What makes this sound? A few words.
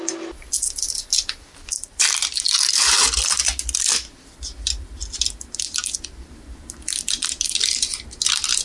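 foil wrapper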